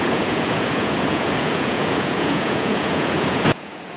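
Steady rush of river water flowing over rocks. It cuts off abruptly near the end.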